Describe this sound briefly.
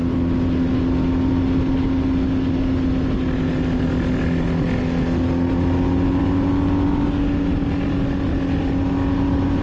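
BMW R1250GS boxer-twin engine running through an SC-Project SC1-R GT exhaust, holding a steady cruising note over wind noise.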